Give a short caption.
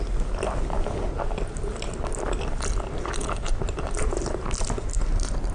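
A person chewing big mouthfuls of rice and curry close to the microphone: steady chewing with many small irregular mouth clicks and a few sharper crunches.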